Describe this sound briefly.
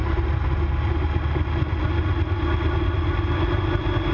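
MTO Sport gyroplane's engine and pusher propeller running steadily on the ground, heard from close up at the tail.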